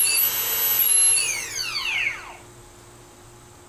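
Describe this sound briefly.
KDE Direct XF multirotor brushless motor, with no propeller fitted, spinning up on radio throttle.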